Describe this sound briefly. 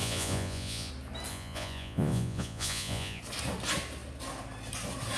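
Young kittens mewing: several short, high-pitched mews that rise and fall, with a couple of dull thumps.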